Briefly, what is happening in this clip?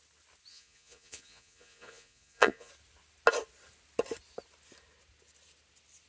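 Cooking sounds: irregular clinks and knocks of utensils against pots and pans.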